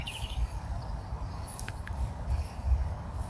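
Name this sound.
bird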